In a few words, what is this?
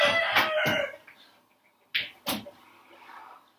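rooster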